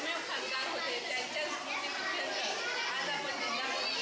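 Speech only: a woman talking with other voices chattering at the same time.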